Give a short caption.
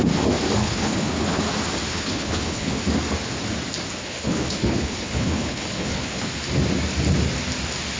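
Heavy rain falling steadily in a thunderstorm.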